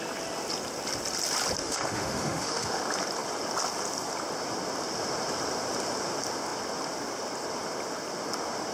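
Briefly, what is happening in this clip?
Choppy sea water sloshing and splashing against a sea kayak's hull, heard close up from the deck.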